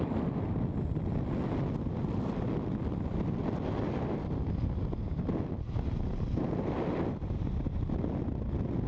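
Strong wind buffeting a body-worn action camera's microphone during a fast cable-controlled base-jump fall, rising and falling in gusts.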